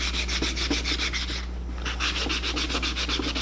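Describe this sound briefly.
150-grit wet/dry sandpaper rubbed by hand over a water-sprayed aluminium Honda CBX engine cover.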